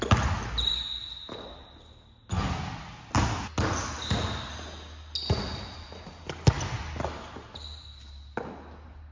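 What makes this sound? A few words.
basketball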